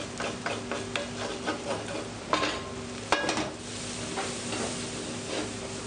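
A metal spoon scrapes and clinks as toasted flour is scraped out of a frying pan into a stainless saucepan. About two and a half seconds in come a couple of sharp metal knocks as the pan is put back down on the stove top. Then stirring in the saucepan goes on with a steady sizzle, over a low steady hum.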